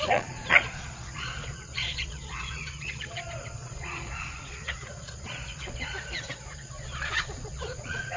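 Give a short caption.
A large flock of free-ranging chickens clucking and calling while they forage.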